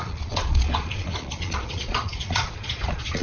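A dog licking and lapping food out of a rubber West Paw Toppl treat toy: faint, irregular wet licks and smacks, several a second.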